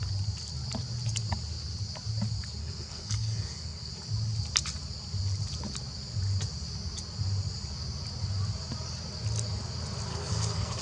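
Steady high-pitched insect drone with scattered small clicks and rustles. Under it is a low hum that pulses about three times every two seconds.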